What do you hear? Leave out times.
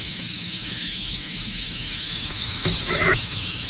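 Steady high-pitched drone of insects singing in chorus.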